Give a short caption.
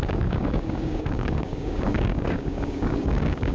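Wind buffeting the microphone on a moving Vespa LXV 150 scooter, with the scooter's single-cylinder engine running underneath as a faint low hum.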